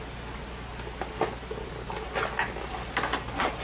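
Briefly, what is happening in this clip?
Toy packaging being handled: irregular clicks, taps and scrapes, spread through the whole stretch.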